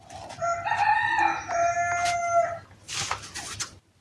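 A faint bird call in the background: one long held call of about two and a half seconds with a steady pitch, followed near the end by a brief soft rustle.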